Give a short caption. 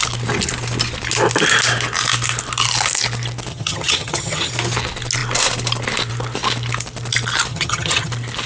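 Close-miked mukbang eating sounds from a seafood boil: irregular crunching, cracking and crinkling as food is handled and chewed. A steady low hum runs underneath.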